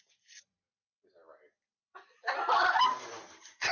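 Indistinct talking with laughter, faint at first, then a loud burst of voices from about two and a half seconds in.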